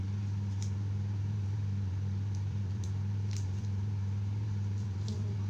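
A steady low hum, with a few faint, brief clicks as scissors snip the tape wrapping a small phone camera module.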